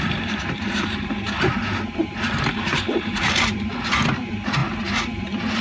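Small hobby servos whirring in short, jerky bursts as they swing a pair of 3D-printed R2-D2 utility arms in and out. The motion is jumpy because they are driven from a basic servo controller.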